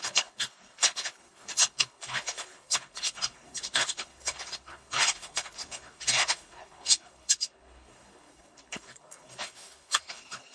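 A thin metal rolling rod clicking and knocking against a stone worktop as dough is wound around it and rolled back and forth by hand, in a quick, irregular run of taps.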